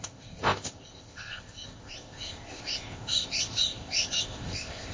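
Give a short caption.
Knocks, scrapes and creaks of plywood crate panels being pried off and pulled away, in irregular bangs and rustles.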